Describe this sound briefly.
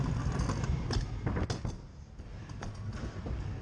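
A kick scooter's wheels rolling over plywood skatepark ramps, heard from a camera on the rider: a steady low rumble with scattered clicks and knocks.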